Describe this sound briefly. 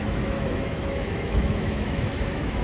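Steady background rumble of a large exhibition hall, with a few faint steady hum tones.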